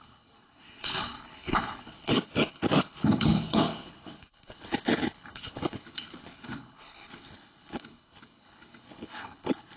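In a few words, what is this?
caulking gun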